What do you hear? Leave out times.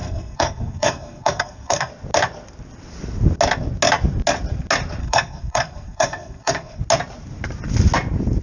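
Ratchet wrench being worked on a bolt under the car.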